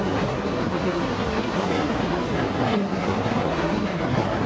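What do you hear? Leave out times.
Steady rushing roar of a fast Himalayan whitewater river pouring through boulder rapids.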